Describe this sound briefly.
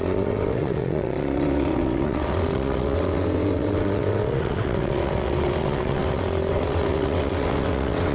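Engine of a homemade reverse trike running under way, with road and wind noise.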